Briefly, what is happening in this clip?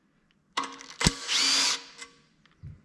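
Aerosol spray can hissing in several short bursts as a just-removed engine part is sprayed clean over a rag.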